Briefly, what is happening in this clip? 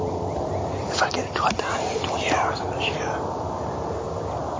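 Hushed whispering voices over a steady low rumble.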